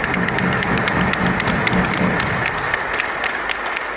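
A large crowd applauding: dense, steady clapping that dies away just after the end.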